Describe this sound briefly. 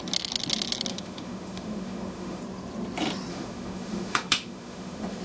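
Watercolour painting tools being handled as the artist gets ready to mix paint.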